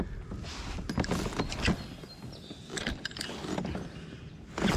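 Scattered clicks and knocks of fishing gear being handled in a kayak, with a sharper knock a little before two seconds in and a louder clatter near the end.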